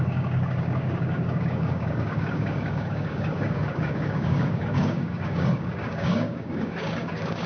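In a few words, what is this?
truck engine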